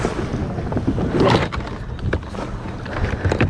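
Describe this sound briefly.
Wind buffeting the microphone and choppy water slapping around a plastic kayak, with many short knocks and clatters scattered throughout from gear being handled.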